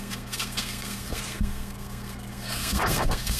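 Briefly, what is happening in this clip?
Paper coloring-book page being turned by hand.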